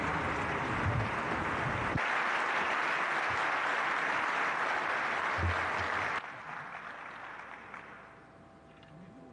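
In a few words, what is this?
applause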